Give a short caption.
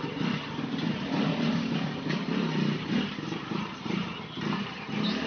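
Air-cooled single-cylinder motorcycle engine running.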